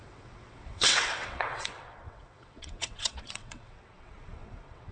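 A single shot from a .22 LR bolt-action rifle (CZ 457 MTR) about half a second in, with an echo trailing off for about a second and two fainter knocks just after. About two seconds later comes a quick run of four or five sharp clicks.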